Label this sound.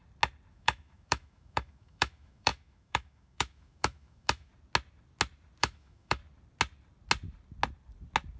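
hatchet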